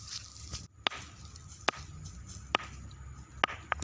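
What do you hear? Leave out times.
A hand-held stone knocking and scraping on dry, hard ground while a small hole is dug.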